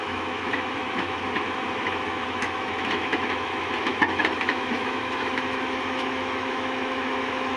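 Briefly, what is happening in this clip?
Diesel engine of a Hyundai 215L crawler excavator running at a steady speed.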